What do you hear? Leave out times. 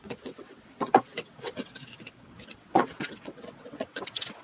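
Parts of an old 4-inch steel bench vise being handled and set down on a wooden workbench: irregular clanks, knocks and scrapes of metal on metal and wood.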